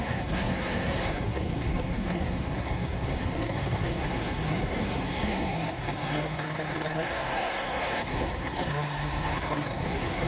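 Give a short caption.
Racing kart engine heard up close from an onboard camera, revving up and down as the kart accelerates out of corners and lifts off.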